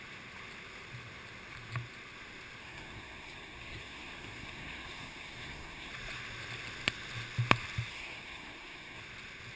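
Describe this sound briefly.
Whitewater of a class V rapid rushing around a kayak, heard on a helmet camera.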